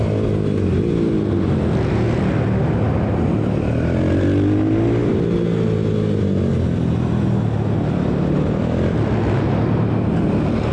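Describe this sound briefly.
Pit bike engine revving hard and easing off again and again as the bike is ridden through the corners of a track.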